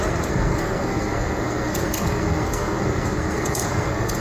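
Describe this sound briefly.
Small wood fire crackling faintly in a fireplace: scattered, irregular pops and ticks over a steady low hiss.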